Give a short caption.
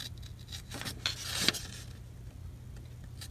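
Small scissors cutting paper in a series of short, faint snips, the loudest just before the two-thirds mark.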